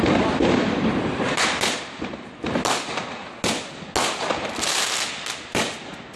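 Fireworks going off: about a dozen sharp bangs at uneven intervals, with a noisy hiss between them.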